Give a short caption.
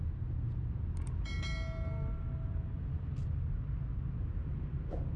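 Steady low rumble of city street traffic.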